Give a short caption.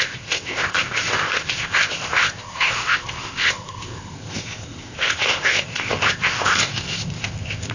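Scissors snipping green paper into small pieces.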